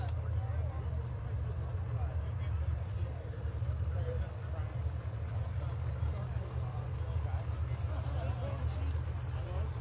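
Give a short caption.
No-prep drag race cars' engines at full throttle down the strip, heard from the grandstand as a steady low rumble, with crowd chatter over it.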